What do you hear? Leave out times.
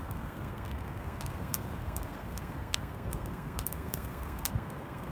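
Open wood fire crackling under a frying pan, with irregular sharp snaps over a steady hiss.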